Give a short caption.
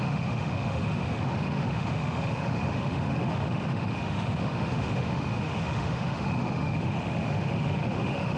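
Steady running drone of a camera motorcycle riding behind a racing cyclist: engine and wind rush with a thin high whine held throughout.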